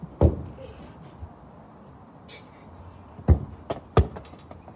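Dull thuds of a football being kicked: one strong thud about half a second in, then a couple more close together near the end.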